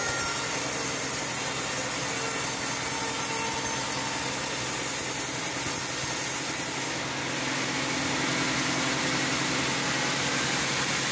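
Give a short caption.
Vertical band sawmill ripping a teak log lengthwise: a steady, loud sawing noise with the mill running underneath, its tone shifting abruptly a few times.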